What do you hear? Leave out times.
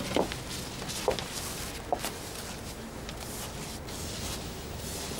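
A few scattered light knocks and clicks over quiet room tone.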